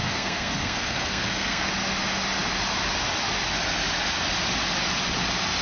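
Spherical dandelion-style fountain spraying, a steady loud rush of water splashing down into its basin.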